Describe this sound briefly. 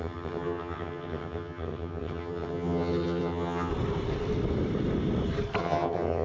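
Stunt scooter wheels rolling over pavement.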